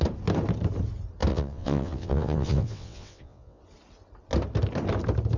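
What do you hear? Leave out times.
Footsteps crunching through dry fallen leaves.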